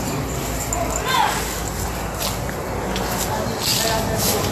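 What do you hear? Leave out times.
Outdoor ambience.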